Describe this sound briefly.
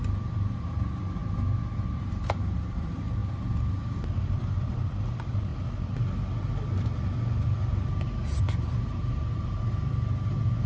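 Kitchen fan running steadily.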